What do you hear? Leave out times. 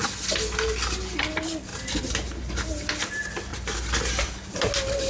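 A sheet of printer paper being handled and folded: irregular crinkles, rustles and sharp creasing clicks, with a few faint short wavering tones underneath.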